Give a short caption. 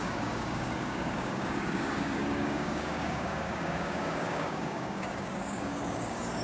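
Steady road and engine noise heard from inside a moving vehicle driving in highway traffic.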